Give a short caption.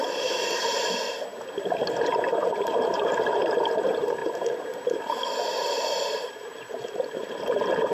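A scuba diver breathing through a regulator underwater.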